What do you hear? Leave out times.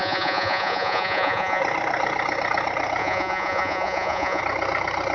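MTZ-82 tractor's four-cylinder diesel engine idling steadily after a cold-weather start aided by a preheater.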